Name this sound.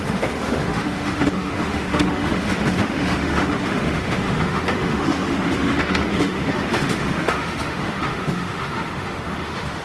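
train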